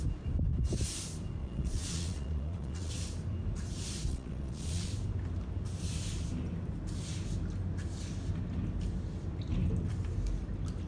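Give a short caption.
Plastic-bristled broom sweeping wet, gritty sediment across a cement floor.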